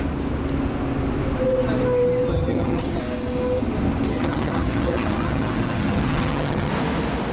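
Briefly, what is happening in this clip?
Ride heard from inside a city bus: engine rumble with a whine that dips and rises in pitch.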